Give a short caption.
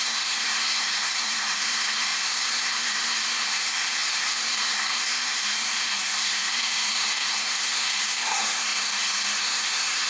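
Handheld gas torch burning steadily, a rushing hiss with a low hum beneath, as it heats the tail's sheet metal to anneal it dead soft.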